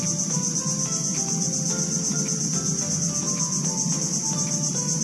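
A chorus of insects shrilling steadily at a high pitch, with a fast, even pulse and no pause.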